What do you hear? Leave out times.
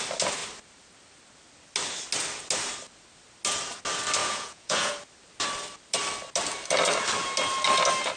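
Chalk drawing on a chalkboard: a run of quick scraping strokes and taps with short pauses between them.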